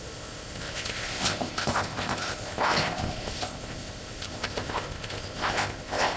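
Rustling and handling noises of a backpack being set down and opened on a wooden bench, in a string of short scuffs with a louder thump about two and a half seconds in.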